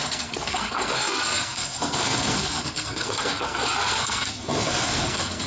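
Wet mud and water being scooped and splashed with a bucket, in a few separate bursts.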